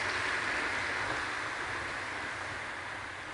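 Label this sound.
waves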